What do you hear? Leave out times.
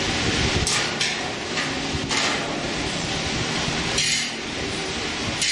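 Irregular metal knocks and clinks from the gas valve manifold of a Ducane stainless steel grill as it is worked loose by hand and pulled out.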